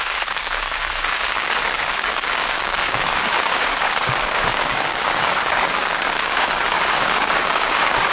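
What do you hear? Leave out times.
Rain pattering steadily on a tent's flysheet, heard from inside the tent as a dense patter of countless small drops. It starts abruptly.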